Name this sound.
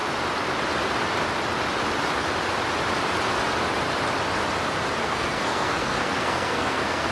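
noise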